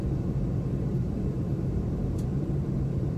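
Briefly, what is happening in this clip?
Cabin noise inside a Boeing 717 in flight: a steady drone from its rear-mounted Rolls-Royce BR715 turbofans and the rush of air, dominated by a low hum, with a faint high whine in the background.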